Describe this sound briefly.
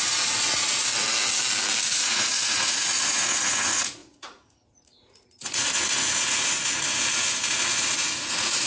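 Metalworking power-tool noise in several stretches broken by short gaps. In the last stretch an angle grinder cuts steel plate, its whine slowly dropping in pitch.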